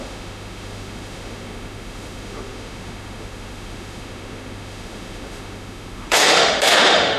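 Two sharp hand claps about half a second apart, part of the aikido opening bow ceremony, each echoing and fading in a large hall.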